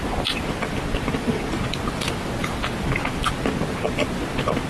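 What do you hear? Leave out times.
Close-up chewing and biting of a chocolate-coated ice cream bar covered in nut pieces, heard as faint, irregular crackles and clicks of the chocolate shell.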